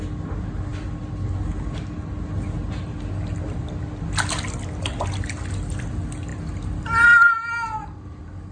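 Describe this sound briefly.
Wet tabby cat in a bathtub meowing loudly in protest at being bathed.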